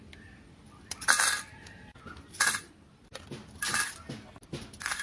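Sharp metallic clinks, about five of them roughly a second apart, of a small scoop knocking on a thin tin-can mixing drum as dry material is tipped in.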